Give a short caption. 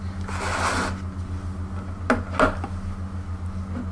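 Smartphones and cardboard boxes handled on a tabletop: a few light taps and knocks as the phones are set down.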